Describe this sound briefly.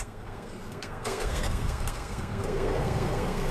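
A few light clicks as a wire is fitted into a contactor terminal.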